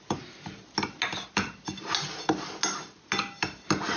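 Metal spoon repeatedly clinking and scraping against a glass plate, about three taps a second, as dry ground spice powders are stirred together.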